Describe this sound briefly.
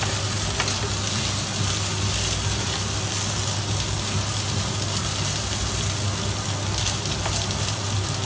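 Rice, chicken and peppers sizzling steadily in oil in an enamelled steel paella pan while a wooden spoon stirs and scrapes through them, with small clicks and an occasional sharper knock of the spoon on the pan. The rice is frying off before the stock is added.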